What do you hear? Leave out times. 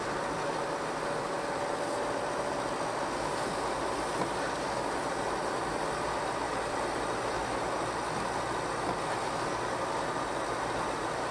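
Steady road and engine noise inside a moving car's cabin, tyres running on a wet road, with a few small clicks scattered through it.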